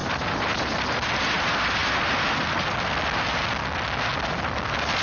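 Heavy wind of a sandstorm blowing hard across the microphone: a loud, steady rushing noise.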